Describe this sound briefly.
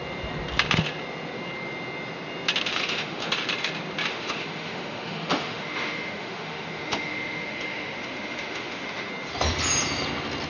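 Factory machinery running with a steady hum and a thin high whine, broken by scattered metallic clicks and clinks of a coiled steel band saw blade being handled on a cut-to-length machine's turntable.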